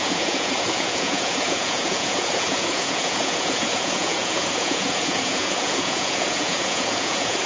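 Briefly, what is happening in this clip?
Running water rushing steadily over rocks, an even noise without a break.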